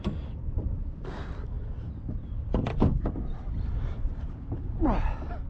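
Steady wind rumble on the microphone and water lapping at the boat's hull, with a few sharp knocks about halfway through.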